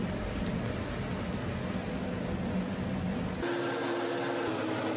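Steady rushing hum of a commercial kitchen's extraction fan and equipment. About three seconds in, the low rumble drops away and a steady humming tone is left.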